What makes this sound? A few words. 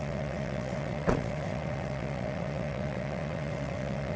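machine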